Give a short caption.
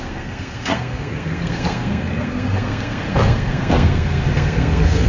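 Hankai Tramway tram Mo 603 heard from the cab.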